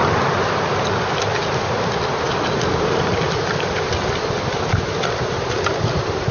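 A puppy biting and chewing dandelion flowers, with a few sharp crunching clicks about four and a half to five and a half seconds in, over a steady background hum.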